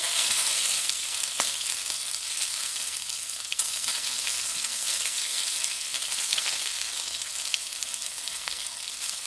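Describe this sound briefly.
Food frying and sizzling in hot oil in a metal kadai.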